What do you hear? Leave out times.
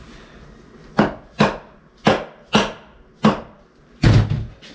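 Six sharp knocks of a mallet on the aluminium case of a Kenne Bell twin-screw supercharger, struck to break the case halves apart.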